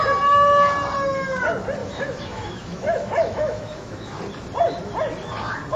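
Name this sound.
rooster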